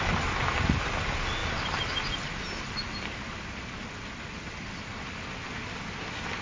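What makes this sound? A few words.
outdoor ambience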